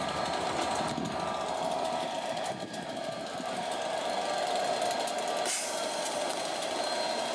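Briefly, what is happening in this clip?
Class 67 diesel-electric locomotive drawing slowly past with its coaches, its two-stroke V12 engine a steady drone that grows louder as it nears.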